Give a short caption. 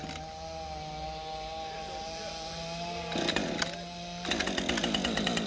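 Husqvarna 545 AutoTune two-stroke chainsaw running off the wood: idling.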